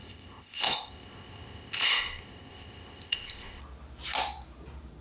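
Maxace Mamba folding knife being flipped open and snapped shut: three sharp metallic snaps of the blade and lock, the middle one a little longer, with a few faint ticks of handling between.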